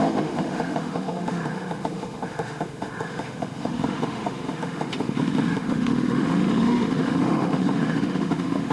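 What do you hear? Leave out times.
Motor scooter engine running and revving up and down while riding a rough dirt trail.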